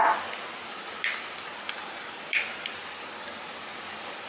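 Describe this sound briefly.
Silicone spatula knocking and clicking against a glass container while stirring thick melted dark chocolate.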